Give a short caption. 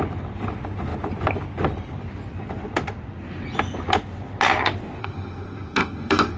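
Scattered small clicks and taps of a screwdriver turning out screws and knocking against the plastic chassis of a Brother MFC-J4620DW inkjet printer.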